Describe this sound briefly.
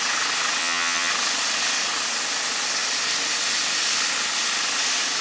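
Eurocopter EC135 air ambulance helicopter running on the ground with its rotor turning, ready to lift off. Its twin turbines give a steady high whine over the even rush of the rotor.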